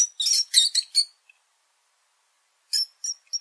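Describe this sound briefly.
Small rodent squeaking: repeated bursts of quick, high-pitched squeaks with short pauses between.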